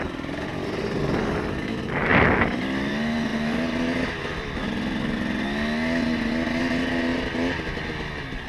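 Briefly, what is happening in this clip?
Dirt bike engine revving up and dropping back repeatedly as the bike is ridden hard around a motocross track, with steady rushing noise underneath.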